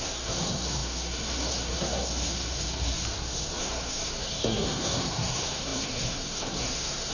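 A chalkboard duster rubbing back and forth across a blackboard, wiping off chalk writing in a steady run of short strokes, a few a second.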